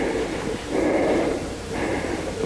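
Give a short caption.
Heavy, laboured breathing close to the microphone.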